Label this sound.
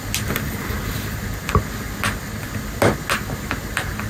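drill pen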